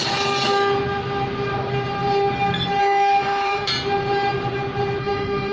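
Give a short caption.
Large log turning on a wood lathe while a long-handled flat scraper cuts it: a steady pitched whine over a hiss of shavings.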